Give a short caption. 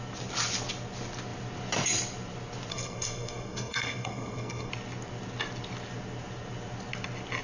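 Metal serving utensils clinking and scraping against a glass baking dish as a bacon-wrapped meatloaf is cut and lifted out.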